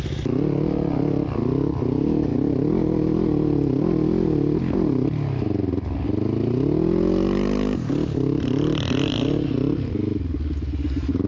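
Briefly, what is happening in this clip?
Dirt motorcycle engine running hard under load on sand, its revs rising and falling again and again.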